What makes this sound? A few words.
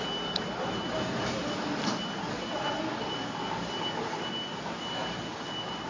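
tone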